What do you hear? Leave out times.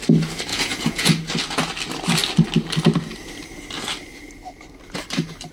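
Four-week-old puppies scrambling over newspaper in a whelping pen, the paper crinkling and rustling with quick pattering steps, mixed with small puppy noises.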